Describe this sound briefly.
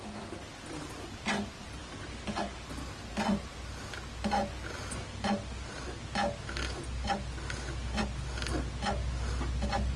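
Sieg C6 metal lathe turning its chuck slowly during a runout check.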